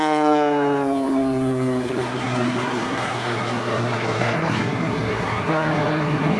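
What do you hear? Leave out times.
Christen Eagle aerobatic biplane's propeller engine at high power.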